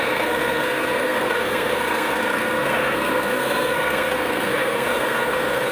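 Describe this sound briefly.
Truck-mounted borewell drilling rig running steadily as it drills: a continuous machine drone with several held tones, while air blows water and rock cuttings up out of the bore.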